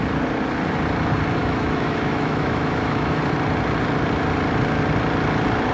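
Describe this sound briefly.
Steady road traffic noise from a multi-lane highway, many vehicles' engines and tyres running together.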